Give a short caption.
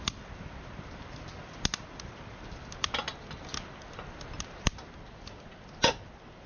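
Wood fire crackling, with scattered sharp pops at irregular intervals over a steady low hiss.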